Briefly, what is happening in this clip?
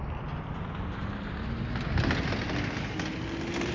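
A motor vehicle driving along a road: steady engine and road noise.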